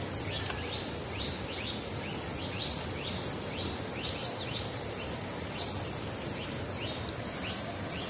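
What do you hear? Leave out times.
Insects trilling steadily in a continuous high-pitched drone.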